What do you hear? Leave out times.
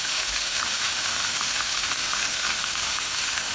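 Small waterfall, thin streams of water falling down a rock face and splashing onto stones.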